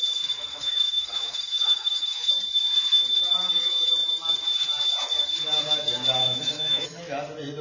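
Small hand bell of the kind used in puja, rung without pause: a steady, high-pitched ringing over a man's faint chanting. It cuts off abruptly near the end.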